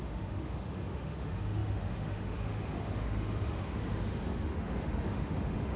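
Steady low engine rumble, swelling a little about one and a half seconds in, with a thin steady high whine above it.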